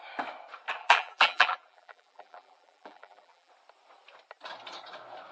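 A quick run of knocks and clatters as things are handled and set down, the loudest about half a second in, then scattered light clicks; near the end a steady low hum starts up.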